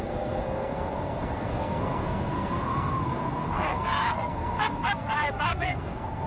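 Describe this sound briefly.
BMW F900R parallel-twin engine with road and wind noise, heard from a rider's camera.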